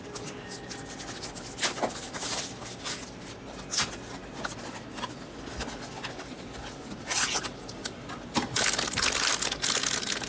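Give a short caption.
A Funko mystery-mini cardboard blind box being opened and the shiny black foil bag inside torn open and crinkled by hand.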